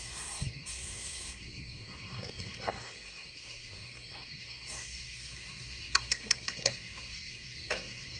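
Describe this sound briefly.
A steady, high chirring chorus of crickets.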